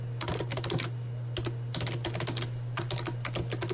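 Computer keyboard keys clicking in short, irregular runs as a command is typed, over a steady low hum.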